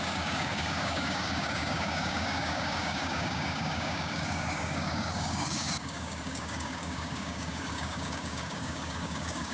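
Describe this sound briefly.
Kubota AR90 rice combine harvester running steadily while cutting rice.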